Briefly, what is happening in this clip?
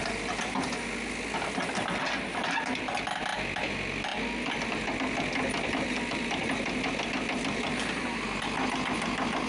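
Caterpillar backhoe loader's diesel engine running steadily under hydraulic load while the backhoe bucket digs into soil and roots, with frequent clattering and knocks throughout.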